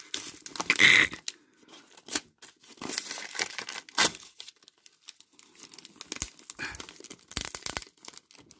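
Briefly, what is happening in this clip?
Taped brown paper wrapping being torn and crumpled by hand, in irregular rips and crinkles.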